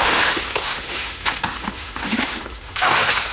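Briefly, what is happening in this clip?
Water bailed with a plastic bucket from a muddy ditch.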